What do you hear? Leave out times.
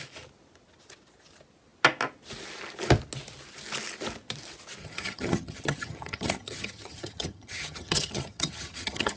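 Dried, crusted 'iceberg' slime crackling and crunching as fingers press and break its crust: dense runs of sharp crackles.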